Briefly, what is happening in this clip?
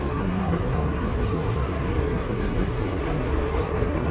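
Steady street traffic and road noise, a continuous rumble with faint whines that shift slightly in pitch now and then.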